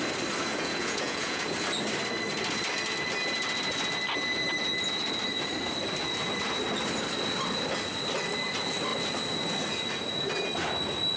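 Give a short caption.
Empty railroad flatcars rolling past close by.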